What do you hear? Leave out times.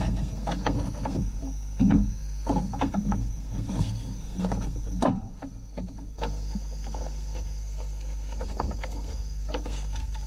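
Split bamboo slats clattering and knocking as they are handled and fitted into a bamboo wall frame.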